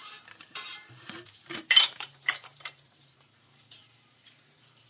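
A metal spatula clanks and scrapes against a wok while risoles are turned in the frying oil. There is a quick run of clinks, the loudest about two seconds in, then a few scattered taps.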